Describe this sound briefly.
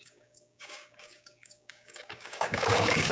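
Pet macaques scrambling through an artificial plant and a pile of plastic bags and toys.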